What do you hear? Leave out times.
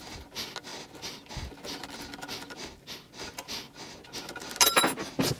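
Light scraping and rubbing as a blade eases an old padded decal off a lawn mower deck.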